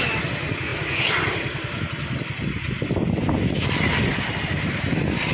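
A vehicle moving along a road, a steady low rumble with wind rushing over the microphone.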